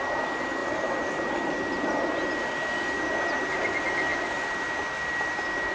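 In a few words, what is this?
background noise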